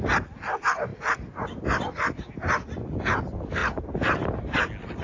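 A dog barking over and over, short high-pitched barks at about two or three a second.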